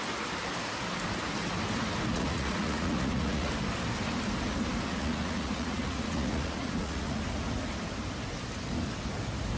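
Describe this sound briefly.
Steady rain falling.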